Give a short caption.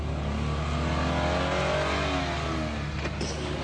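Jeep Wrangler JL engine revving.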